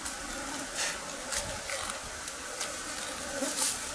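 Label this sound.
insects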